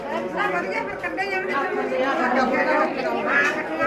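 A group of women chattering, many voices overlapping at once.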